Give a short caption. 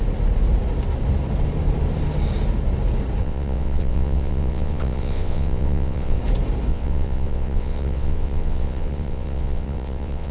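Car heard from inside the cabin, its engine and tyres running on a wet road.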